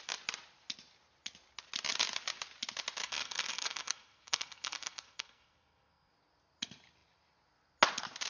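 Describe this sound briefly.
A 500-gram consumer fireworks cake firing.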